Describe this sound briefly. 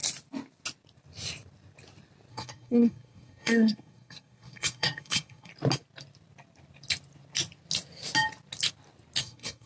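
Close-up eating sounds of hand-eaten rice and curry: scattered chewing, lip smacks and small clicks.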